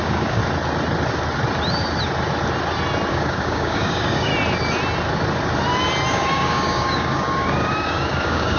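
Steady engine drone with high, thin whistling tones that slide in pitch, one rising slowly near the end.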